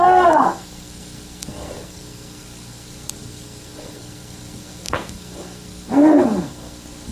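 Two short karate kiai shouts during a kata, each a loud yell that rises and then falls in pitch: one just after the start and one about six seconds later. A single sharp snap comes about a second before the second shout.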